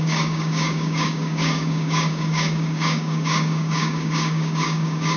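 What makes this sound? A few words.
food preparation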